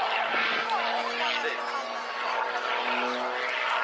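Distant propeller aerobatic plane's engine drone, its pitch shifting a little and rising about three seconds in, under the chatter of nearby voices.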